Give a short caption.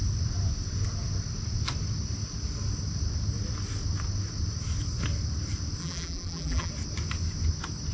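Steady high-pitched chirring of insects.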